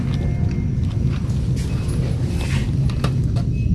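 Scattered small clicks and rustles from a cardboard product box being handled, over a steady low hum of store ambience.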